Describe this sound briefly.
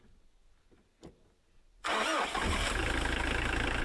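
A Mitsubishi 4D56 four-cylinder diesel.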